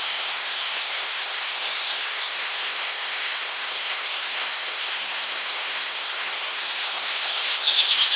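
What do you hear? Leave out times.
Insects calling.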